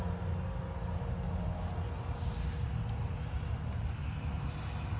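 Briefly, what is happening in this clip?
A steady low engine drone from some distance, its pitch holding, with a few faint clicks of handling.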